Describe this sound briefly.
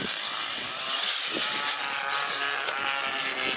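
Brushless electric motor of a Serpent 811 BE Cobra 1/8-scale RC buggy whining, its pitch rising and falling as the throttle is worked, with noise from the tyres on the grass.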